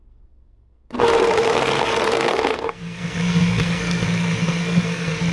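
Countertop blender starting up about half a second in, blending ice and strawberries into a thick protein ice cream. About two and a half seconds in its sound turns from a loud, rough grinding into a steadier, lower hum.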